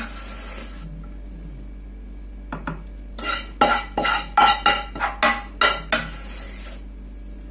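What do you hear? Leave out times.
A serving spoon clinking and scraping against a frying pan while sauce is scooped out and spooned over fish.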